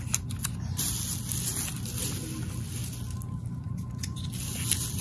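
A few faint sharp clicks and light rustles as plastic dipping-sauce cups and food packaging are handled and set down, over a low steady room hum.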